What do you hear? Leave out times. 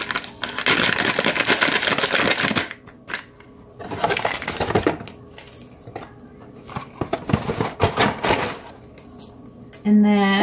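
Packaging of a box of instant pudding mix being crinkled and torn open by hand, in irregular rustling bursts.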